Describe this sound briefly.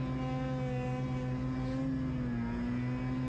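Snowmobile engine running hard at high revs, its pitch rising and dipping as the throttle changes.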